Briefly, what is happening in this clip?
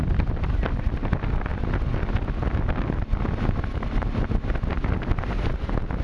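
Wind buffeting the microphone on a moving motorboat, over the engine's steady running and the rush of its wake.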